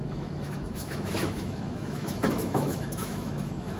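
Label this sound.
sparring thuds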